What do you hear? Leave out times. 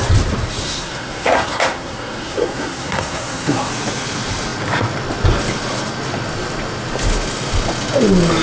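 Scattered knocks, thumps and light clinks of people and objects being moved about.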